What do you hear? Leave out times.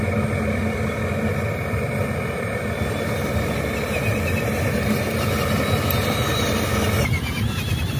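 Radio-controlled toy dump truck running on a dirt track, a steady motor and drivetrain noise with a faint whine.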